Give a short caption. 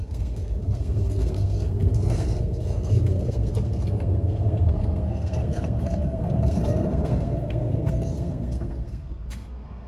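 Steel car-wheel skates' caster wheels rolling under a car pushed by hand over rough blacktop.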